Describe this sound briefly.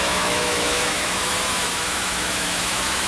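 Modified two-wheel-drive pulling truck's engine under load on a sled pull.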